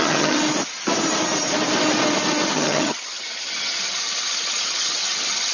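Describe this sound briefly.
Angle grinder with a flap disc grinding a steel rod, a dense abrasive rasp over the motor's steady whine.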